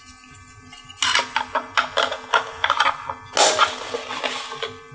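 Plastic battery compartment cover of an Oregon Scientific WMR300 weather station console being handled and fitted back on: a run of light plastic clicks and knocks, then one loud sharp snap about three and a half seconds in as it clips shut.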